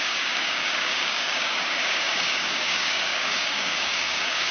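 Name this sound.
steam locomotive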